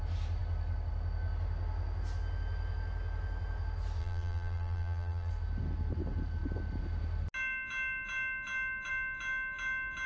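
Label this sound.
train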